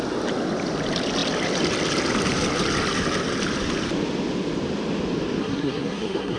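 Shallow ocean surf washing in and out over the sand at the water's edge, a steady rush of water and foam, with wind buffeting the microphone. The upper hiss thins out about halfway through.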